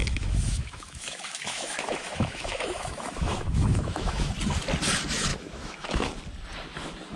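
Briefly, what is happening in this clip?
A hooked bass splashing at the water's surface beside a fishing boat and being swung aboard.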